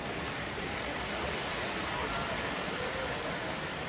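Model trains running on a layout's metal track, a steady rushing noise, with faint voices of onlookers in the background.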